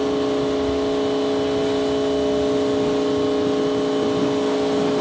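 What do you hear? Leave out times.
Pressure washer running with a steady hum while its jet of water hisses against the car's paintwork.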